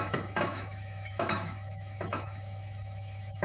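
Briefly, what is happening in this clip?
A spoon stirring a butter-and-flour roux in a saucepan, knocking and scraping against the pan in about ten irregular short clicks, over a faint steady hum.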